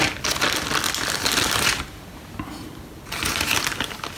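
Clear plastic bag crinkling and rustling as it is handled and a part is taken out of it. The rustling comes in two spells with a quiet gap of about a second in the middle.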